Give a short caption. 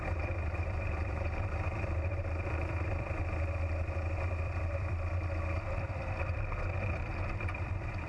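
Florida Spec Modified (slingshot) dirt race car's engine running steadily as the car laps the oval, heard from inside the cockpit, its pitch shifting slightly.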